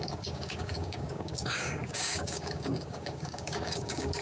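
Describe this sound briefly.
Close-up eating sounds.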